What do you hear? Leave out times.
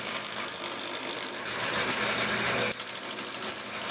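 Wood lathe spinning a square glued-up cherry-and-maple blank while a roughing gouge cuts its corners down toward round: a loud, continuous cutting clatter over the motor's hum.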